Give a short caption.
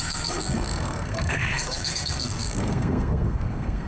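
Fishing reel being cranked in short runs of rapid, even ticking, over a steady low rumble of wind and boat noise.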